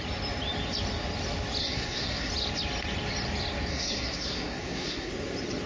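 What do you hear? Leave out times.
Small birds chirping over a steady low background hum.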